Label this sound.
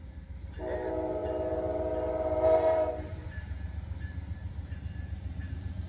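train horn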